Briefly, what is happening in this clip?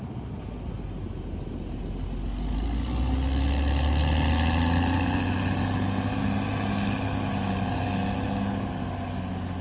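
Caterpillar D6R XL bulldozer's diesel engine running steadily under load while it pushes dirt.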